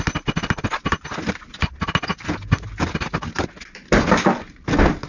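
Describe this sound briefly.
Bricks being knocked loose from a low brick wall and tossed into a wheelbarrow: a long run of repeated sharp knocks, cracks and clatter of brick on brick.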